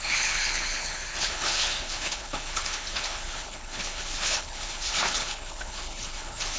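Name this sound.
paper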